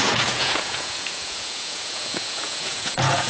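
A Pontiac airbag module firing with one sharp, loud bang just after the start, launching a plastic barrel into the air. About three and a half seconds later there is a second loud thud as the barrel comes back down and hits the ground.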